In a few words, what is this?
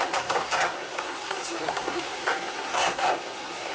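metal parts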